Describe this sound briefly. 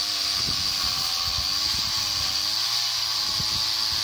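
Chainsaw in an Alaskan chainsaw mill ripping a slab lengthwise from a large ash log. The engine runs flat out under load, its pitch dipping and recovering as the cut goes on.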